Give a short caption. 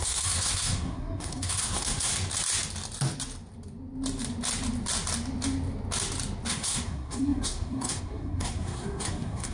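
Valk Power 3x3 speed cube clicking as its layers are turned by hand.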